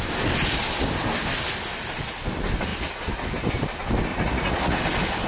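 Express train's passenger coaches passing close by at speed: a steady rumble and rush of steel wheels on the rails, with quick clatter as the wheels cross rail joints.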